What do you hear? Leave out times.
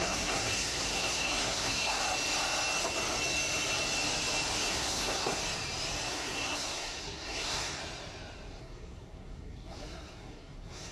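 Makita DUB185 18V cordless battery blower running: a steady rush of air with a high motor whine.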